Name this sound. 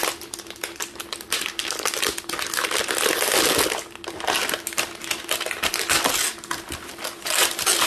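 paper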